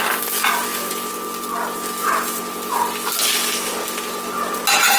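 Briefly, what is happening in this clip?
Two eggs sizzling as they fry on a round griddle, with a metal spatula scraping under them and tapping on the griddle as they are flipped.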